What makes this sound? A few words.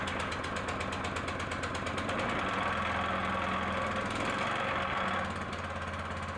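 small engine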